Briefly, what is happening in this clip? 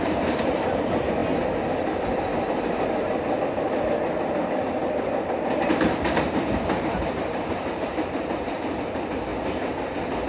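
Vintage New York City subway train running at speed, a steady rumble with wheels clicking over the rail joints and a few sharper clacks.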